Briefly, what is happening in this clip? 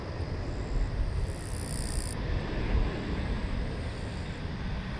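Boeing 737-800's CFM56 turbofan engines running at taxi power as the jet taxis on the runway, a steady jet whine and rumble.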